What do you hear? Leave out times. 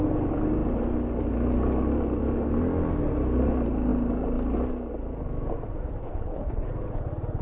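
Suzuki V-Strom motorcycle engine running at low revs as the bike picks its way over a rough, stony road.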